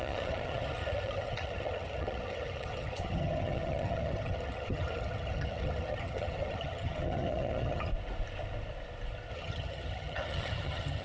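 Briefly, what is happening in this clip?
Pool water heard through an underwater camera: a muffled wash of water with scattered knocks and clicks and a faint steady hum.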